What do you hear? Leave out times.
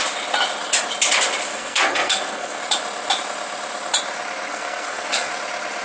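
Forklift engine running steadily as its hydraulic clamp attachment handles a bundle of steel pipes.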